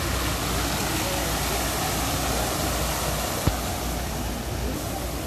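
Many fountain jets spraying and splashing down into a pool, making a steady rushing hiss of falling water. There is a single short click about three and a half seconds in.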